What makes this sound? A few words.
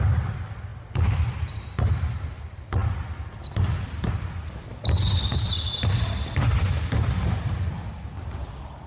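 basketball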